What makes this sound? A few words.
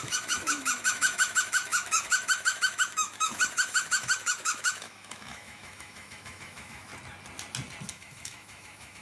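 toy dog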